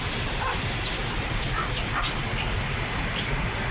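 Chicks peeping: short, faint chirps scattered through, over a steady high hiss.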